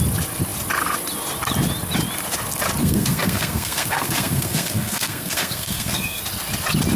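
Horse's hooves thudding on grass and dirt in a steady rhythm as the horse moves past close by, with a few sharper clicks among the dull beats.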